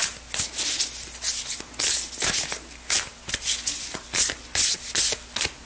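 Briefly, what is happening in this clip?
A deck of oracle cards being shuffled by hand.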